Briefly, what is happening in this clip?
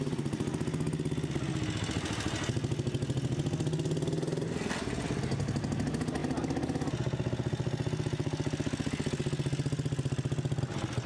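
Simson AWO 425's 250 cc four-stroke single-cylinder engine running loudly while the motorcycle is ridden, its revs rising and falling.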